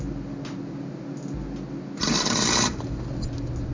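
A cheap wire-feed welder arc-welding one short crackling burst, about two seconds in and lasting under a second, with a steady low hum around it. The welder is tacking a nut onto a broken-off exhaust manifold bolt in the engine's cylinder head so the bolt can be backed out.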